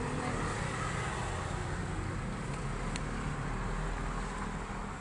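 Steady road-traffic noise from cars passing on a city street, a continuous rumble and hiss. A single faint click comes a little past the middle.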